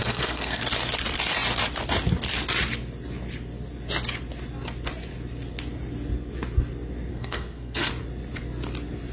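Thin clear plastic crinkling and rustling in the hands for about three seconds, then a few faint taps and clicks as a trading card is handled in a plastic sleeve.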